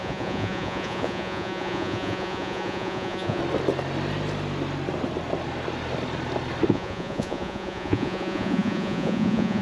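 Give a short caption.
Ford Bronco Badlands running at low speed off-road, a steady engine note with noise from the trail.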